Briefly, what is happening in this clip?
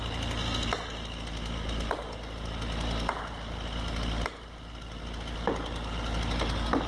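Heavy hand-tool blows on wood at the foot of a tree being logged.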